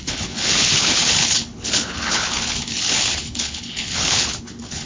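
Clothes being handled and moved, the fabric rustling in several swishes.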